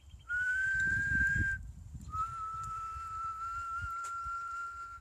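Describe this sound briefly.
A person whistling to call birds: two long, steady whistled notes.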